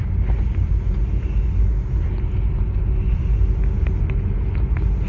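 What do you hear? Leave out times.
Low, steady road and engine rumble inside a moving car, picked up by a phone's microphone.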